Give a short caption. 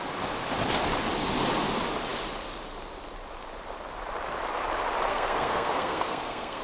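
Sea surf breaking and washing up the beach.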